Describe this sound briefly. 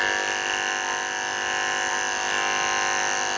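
Electric dog grooming clippers with a #10 blade running steadily as they shave the tips of a Yorkshire terrier's ears, a constant motor hum.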